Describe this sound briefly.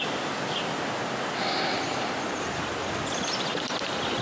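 Outdoor ambience.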